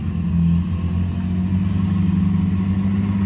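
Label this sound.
car engine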